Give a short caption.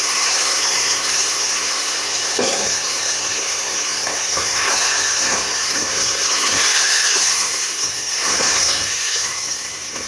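Goat meat, onions and spices frying in hot oil in a steel pot.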